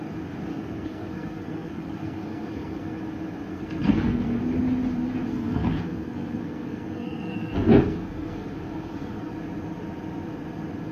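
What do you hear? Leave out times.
Inside a TW6000 light-rail car standing at a stop.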